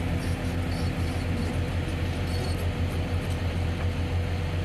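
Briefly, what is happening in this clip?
Diesel engine of a LiuGong crawler excavator running steadily, a constant low hum.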